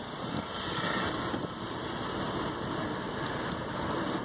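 Steady road and wind noise inside a small car's cabin while it drives at highway speed.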